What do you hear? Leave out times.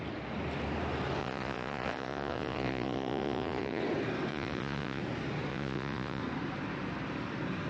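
Steady road traffic on a highway: cars and jeepneys driving past, with engines running and tyres on the road.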